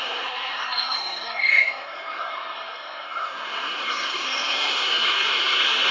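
JR West 521 series electric train: its IGBT-VVVF inverter tone falls in pitch as the train brakes, with a brief high squeal about a second in. Later the running noise grows steadily louder, and near the end the inverter tone starts to rise as the train accelerates.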